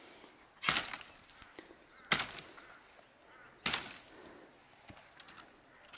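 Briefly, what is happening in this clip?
An axe chopping into a dry, dead tree branch.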